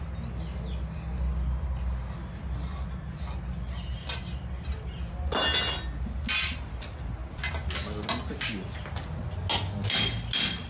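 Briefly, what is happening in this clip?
Coppersmith's hand hammer striking a small copper dish on a steel stake anvil.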